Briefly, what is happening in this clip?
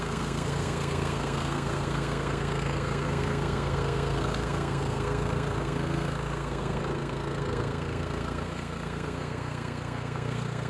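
Cub Cadet snowblower's single-cylinder engine running steadily under load while clearing snow.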